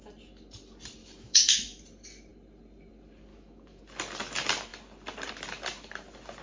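A dog-training clicker gives one sharp click about one and a half seconds in. A run of light clicks and taps follows later, and a low thump comes at the very end.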